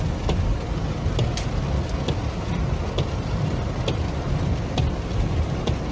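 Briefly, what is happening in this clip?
A car driving through a flooded street, heard from inside the cabin: a steady low rumble of engine and tyres through water.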